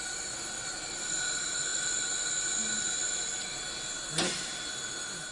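Steady hiss from the burner flame and sample nebulizer of a flame atomic absorption spectrometer, with high steady whistling tones in it, growing louder about a second in. A single sharp click about four seconds in.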